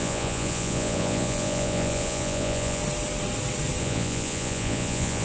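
Steady hum and hiss of running machinery, with a faint high whine and a few faint steady tones underneath.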